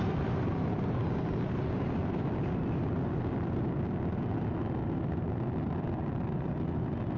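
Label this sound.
rocket engine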